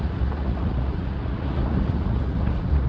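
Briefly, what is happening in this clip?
Wind buffeting a vehicle-mounted GoPro's microphone over the steady low rumble of a vehicle driving slowly along a paved road.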